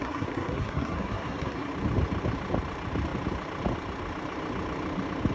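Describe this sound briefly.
Tractor engine idling steadily, with scattered sharp knocks now and then.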